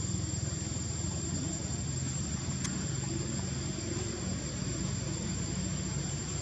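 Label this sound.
background noise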